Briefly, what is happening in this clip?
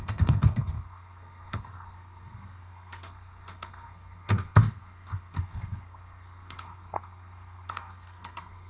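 Typing on a computer keyboard: irregular keystrokes, some in quick runs and some single, over a faint steady low hum.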